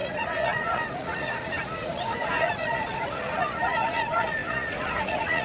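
A large flock of geese honking, many calls overlapping without a pause.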